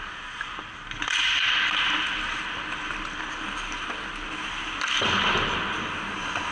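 Ice hockey play on the rink: skates scraping under a steady rink hum, with two sharp cracks of stick and puck. The first comes about a second in, the second about four and a half seconds in with a deeper thud.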